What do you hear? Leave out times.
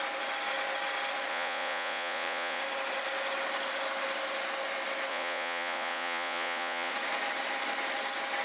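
Cincinnati horizontal milling machine climb-cutting splines into a 4340 steel axle shaft with a form cutter.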